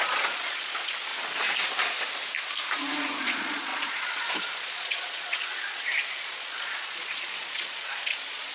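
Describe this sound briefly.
Eating by hand: fingers mixing rice and mashing boiled egg on metal plates, and chewing, heard as many short scattered wet clicks over a steady hiss.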